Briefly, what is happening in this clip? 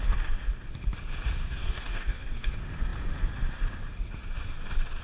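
Skis scraping and carving over soft spring snow through a steady run of turns.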